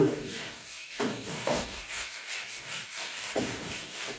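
Hands squishing and mixing rice with egg curry on steel plates: irregular soft rubbing and squelching, with fingers scraping the plate now and then.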